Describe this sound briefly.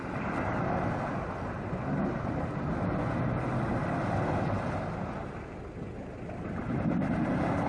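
SUV engine revving in three surges as the spinning wheels churn through deep muddy water, the vehicle stuck and struggling to move.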